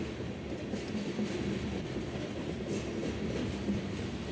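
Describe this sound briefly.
Covered hopper cars of a freight grain train rolling past close by, steel wheels clicking steadily over the rail joints.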